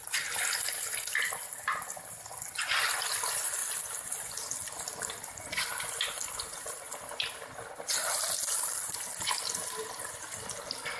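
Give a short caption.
Marinated, gram-flour-coated meat pieces deep-frying in hot oil in a karahi: a steady sizzle that starts suddenly as the first pieces go into the oil.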